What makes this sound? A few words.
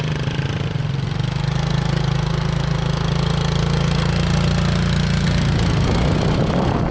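motorcycle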